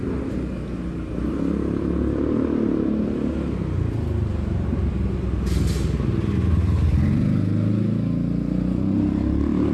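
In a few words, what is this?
vehicle engine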